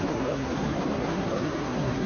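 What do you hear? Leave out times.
Jacquard label looms running, giving off a steady, dense mechanical noise as they weave strips of woven labels.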